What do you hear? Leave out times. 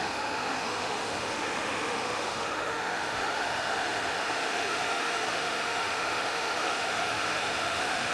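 Hot Tools hair dryer running steadily, a rush of air with a faint hum in it, its sound shifting a little a few times as it is moved over the canvas.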